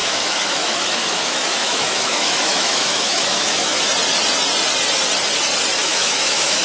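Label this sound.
waterfall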